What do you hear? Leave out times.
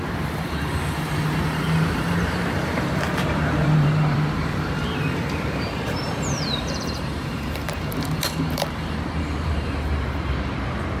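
Steady low outdoor hum.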